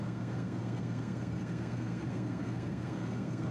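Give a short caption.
Steady in-flight cabin noise of a Boeing 767-300 airliner: a constant low drone from its jet engines and the airflow over the fuselage, with a faint steady high whine above it.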